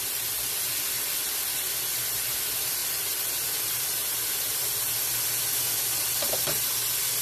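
Kitchen faucet running steadily into a bowl of black-eyed peas in a stainless steel sink, a constant hiss of pouring water as the peas are rinsed.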